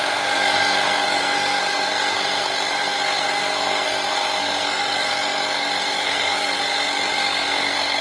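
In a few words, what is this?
air compressor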